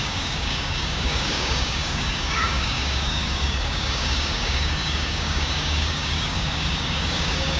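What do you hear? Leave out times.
Steady outdoor background noise, a low rumble under an even hiss.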